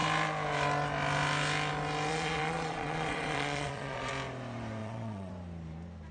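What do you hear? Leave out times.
Mitsubishi Pajero engine pulling hard under load up a snowy track, held at steady high revs.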